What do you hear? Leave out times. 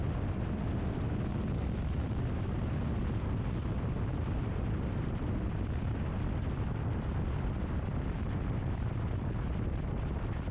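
Steady wind buffeting on a microphone mounted on the outside of a 1971 GMC Sierra pickup at road speed, over the low rumble of its 383 stroker V8 and tyre noise on the pavement.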